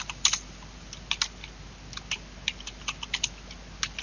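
Typing on a computer keyboard: irregular clicking keystrokes in short runs with brief pauses between them.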